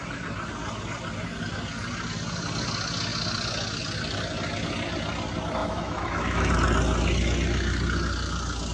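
Engine noise of a passing motor vehicle, swelling to its loudest about six and a half seconds in, with a low hum underneath, then easing off.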